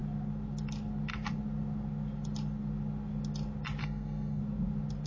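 Computer mouse and keyboard clicks, about ten of them spread out and several in quick pairs, over a steady low hum.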